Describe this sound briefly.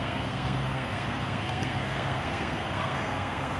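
Steady road-traffic noise from an elevated highway.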